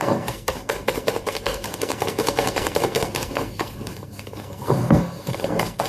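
Wire whisk beating thick cake batter in a plastic bowl: rapid, uneven clicking and tapping as the wires strike the bowl, with one louder knock about four and a half seconds in.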